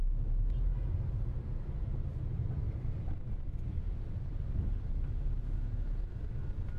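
Steady low rumble of a bus driving in traffic: engine and road noise heard from inside the bus.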